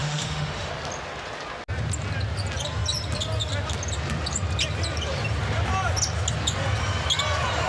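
Live NBA game sound on a hardwood court: a basketball being dribbled and sneakers squeaking in short, sharp chirps over a steady arena crowd hum. The sound drops out briefly about one and a half seconds in, then resumes.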